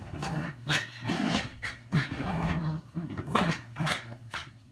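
American Eskimo dog growling in a run of short, rough growls about every half second, worked up in a frenzy; the growls stop about a second before the end.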